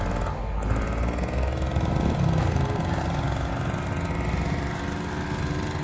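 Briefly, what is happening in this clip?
Small moped and step-through motorcycle engines running with a rapid putt-putt beat, rising and falling in pitch as they are revved.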